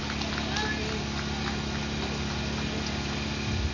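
Portable generator engine running steadily, a constant low hum.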